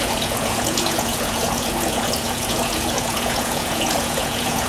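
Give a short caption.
Steady, even background noise with a constant low hum, and a few faint clicks.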